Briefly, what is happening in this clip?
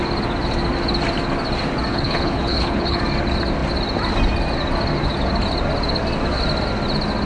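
A steady, high-pitched trilling chorus of night-calling animals runs continuously over a low background rumble of the outdoors.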